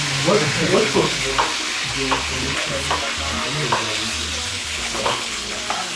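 Food frying in hot oil: a steady sizzling hiss with scattered small crackles.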